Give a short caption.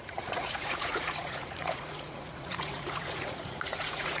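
Shallow river riffle running over cobbles: a steady rush of moving water.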